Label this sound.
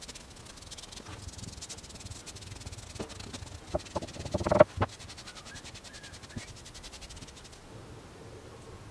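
sponge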